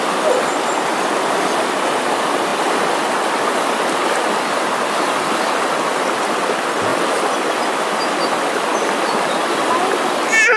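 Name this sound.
river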